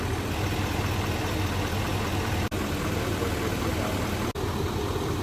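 Lifted pickup truck's engine idling steadily, with two very short breaks in the sound about two and four seconds in.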